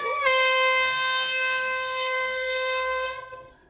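An air horn sounding one long blast. Its pitch slides up briefly at the start, then holds steady for about three seconds before fading out.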